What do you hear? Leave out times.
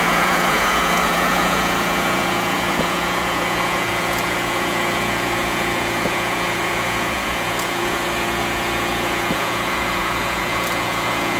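Sock-making machines running steadily in a factory: a dense mechanical whirr with steady humming tones.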